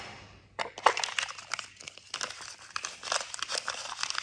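A small plastic toy capsule knocks down sharply on a wooden floor, then plastic packaging crinkles and rustles in the hands with many quick crackles while a small toy pack is handled and opened.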